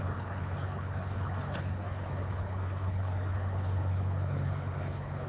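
Fire engines' diesel engines running steadily, a low, even drone with a rushing noise over it.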